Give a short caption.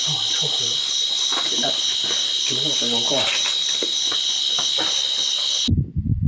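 Night insects chirping in a steady high-pitched trill, with faint knocks underneath.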